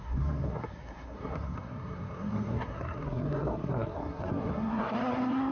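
2010 Cadillac SRX's 3.0L V6 with the muffler deleted (factory converters and resonator kept), its exhaust surging as the SUV pulls away, then rising steadily in pitch as it accelerates down the road. Wind buffets the microphone.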